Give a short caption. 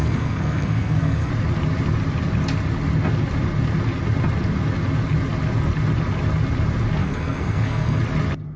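Dry rolled oats scooped with a measuring spoon and poured into a bowl, with a few sharp rustling, crunching scrapes, over a steady whirring hum.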